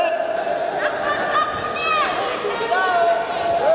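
Indistinct shouted calls from people around the wrestling mat, several held as long drawn-out notes, over a steady hall background.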